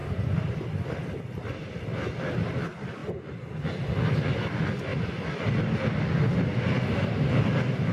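A full field of motocross bikes revving their engines together behind the starting gate. The sound is loud and continuous, and it swells and dips without a break.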